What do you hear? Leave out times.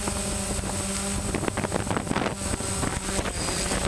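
DJI Phantom quadcopter's motors and propellers humming steadily while it hovers.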